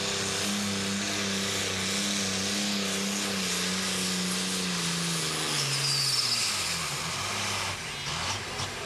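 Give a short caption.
Light limited super stock diesel pulling tractor under full throttle, dragging the weight sled.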